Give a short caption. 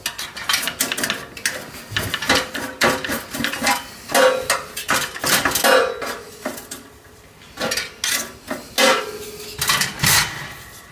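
Sheet-metal toaster casing and frame clattering and clinking as they are handled and fitted together, in irregular knocks and scrapes.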